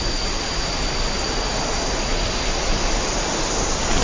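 Steady, even rush of a waterfall's falling water heard through jungle, with insects singing high above it in a thin, steady tone.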